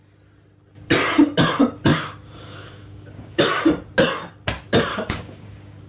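A man coughing in a fit: three loud coughs in quick succession about a second in, then after a short pause about five more coughs in a row.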